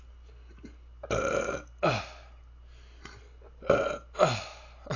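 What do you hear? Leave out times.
A man burping repeatedly after a big meal of pizza and wings.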